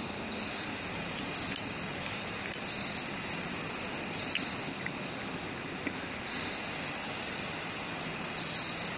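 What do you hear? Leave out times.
Steady, high insect trill of an evening cricket chorus, unbroken throughout.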